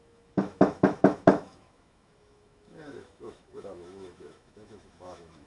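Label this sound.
drill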